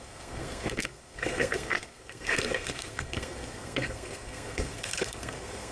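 Irregular light clicks and knocks of handling as the camera on its stand is picked up and moved back from the workbench.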